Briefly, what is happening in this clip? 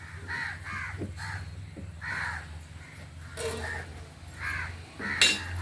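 Crows cawing repeatedly, call after call.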